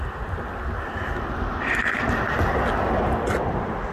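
Wind rumbling on a phone microphone, with a louder rush of noise starting about two seconds in.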